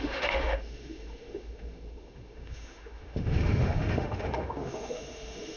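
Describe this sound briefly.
Scuba diver breathing through a regulator underwater.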